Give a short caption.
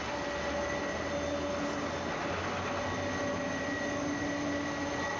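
Boeing 747-400's four jet engines at taxi power.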